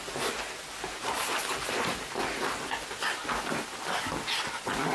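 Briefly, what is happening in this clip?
A wet Yorkshire terrier puppy rubbing and rolling itself on fabric sofa cushions to dry off after a bath.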